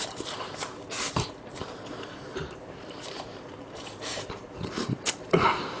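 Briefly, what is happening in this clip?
Close-miked chewing and slurping of cold spicy mixed noodles wrapped in laver, with many short, sharp wet mouth clicks scattered throughout.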